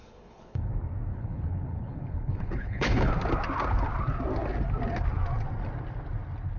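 Dashcam recording of a car: a low road rumble cuts in about half a second in. About two and a half seconds in, a sudden loud burst of crashing noise hits, and rough, irregular noise carries on as the car drives into a thick cloud of dust.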